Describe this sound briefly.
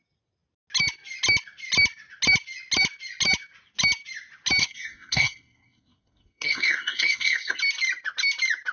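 Grey francolin (teetar) calling.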